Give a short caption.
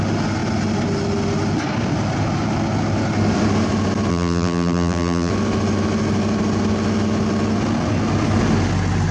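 Hitachi Zaxis 200 tracked excavator's diesel engine running steadily as the machine is driven on a self loader truck's deck and down its ramp.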